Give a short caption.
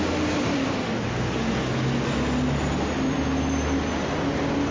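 An engine running steadily, its pitch slowly rising and falling.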